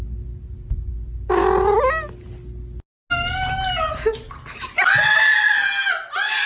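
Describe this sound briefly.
Cat meowing and yowling in a string of long, drawn-out calls.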